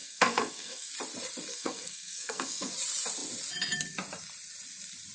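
Spice masala of onion, tomato and chilli sizzling in a frying pan while a wooden spatula stirs and scrapes it in short strokes, with a brief louder surge of sizzle about two and a half seconds in. The masala is being fried so that its raw smell cooks off.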